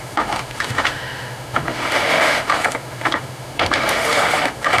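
ATG adhesive tape gun run along a paper border strip, laying tape in two short runs, about one and a half seconds in and again about three and a half seconds in. Light clicks and taps come as the strip and the gun are handled on the cutting mat.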